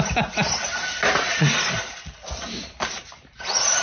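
Short quick bursts of laughter, then a sharp knock and a light clatter.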